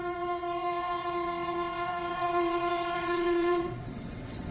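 An Indian Railways electric locomotive sounds one long, loud, steady horn blast that grows louder toward its end and cuts off about four seconds in. It is followed by the rumble and wheel clatter of the locomotive and coaches passing close by.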